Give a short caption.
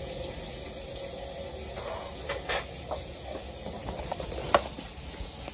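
Food sizzling steadily in a frying pan on the stove.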